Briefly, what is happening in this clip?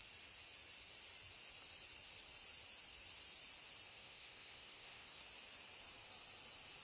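Summer cicada chorus: a dense, steady, high-pitched buzz without breaks.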